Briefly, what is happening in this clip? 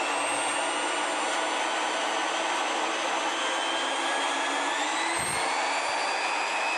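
Flexible shaft grinder's electric motor running.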